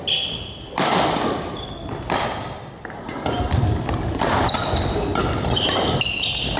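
Doubles badminton rally on a wooden hall floor: a quick, irregular run of sharp racket hits on the shuttlecock mixed with footfalls, with short, high shoe squeaks, echoing in the hall.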